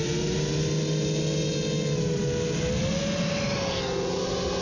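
Brushless motors and propellers of a 7-inch FPV quadcopter (Brotherhobby Avenger 2806.5 1300kv) whining in flight, the pitch rising and falling with the throttle and dropping near the end, over a low wind rush.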